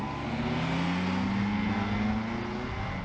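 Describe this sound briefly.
Two Honda Civic hatchbacks, the white FN2 Type R with its 2.0-litre i-VTEC four-cylinder among them, accelerating away with a rising engine note.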